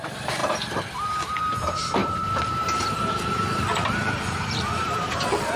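Steady traffic and vehicle noise with a few sharp metallic clicks of hand tools on the truck's engine parts. A thin, steady high whine holds through much of it.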